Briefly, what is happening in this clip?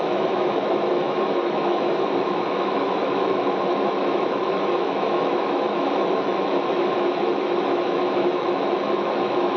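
Steady, loud rumbling roar of tornado wind, with a low drone running through it.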